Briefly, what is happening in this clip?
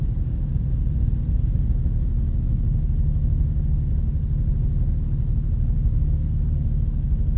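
Rotax 582 two-stroke twin of a Chinook Plus 2 ultralight running steadily as a low rumble heard from the open-sided cockpit, through a ski landing on snow.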